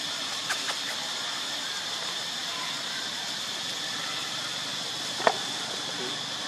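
Steady high-pitched buzz of a forest insect chorus, with a couple of faint clicks about half a second in and one short sharp snap about five seconds in.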